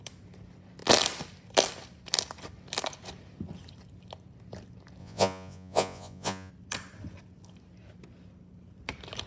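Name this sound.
slime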